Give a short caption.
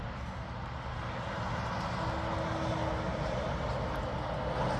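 Highway traffic: tyre and engine noise from passing vehicles.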